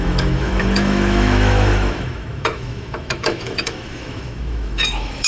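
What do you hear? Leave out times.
Metal hand tools clicking and clinking on a Yamaha Cygnus X 125 scooter's front wheel hardware as the axle and caliper are tightened with a long wrench.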